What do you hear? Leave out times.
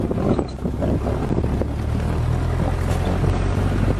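Low, steady rumble of a vehicle engine running.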